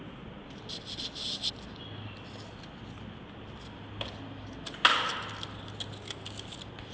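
Sheets of craft paper rustling and crinkling as cut-paper grass strips are handled and pressed onto a paper sheet. About five seconds in comes a sudden sharp tap, the loudest sound, as the hands come down on the paper. A faint low hum runs underneath.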